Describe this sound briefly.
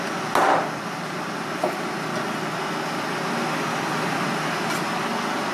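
A kitchen knife chopping through a sea snake's body onto a cutting board.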